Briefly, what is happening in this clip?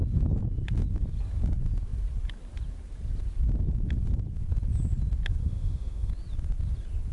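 Wind buffeting the camera's microphone: a loud, low rumble that rises and falls in gusts.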